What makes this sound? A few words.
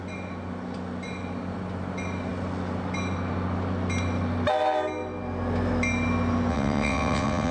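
train horn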